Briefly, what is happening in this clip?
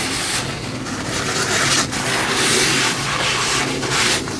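Hand sanding of a wooden tabletop.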